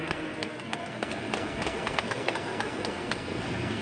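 Swimmers splashing in front crawl in an indoor pool: an irregular patter of sharp splashes from arm strokes and kicks over a steady wash of churned water.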